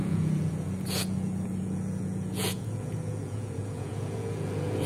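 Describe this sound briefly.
A rooster crowing.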